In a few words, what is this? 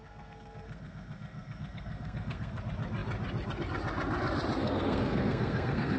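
diesel train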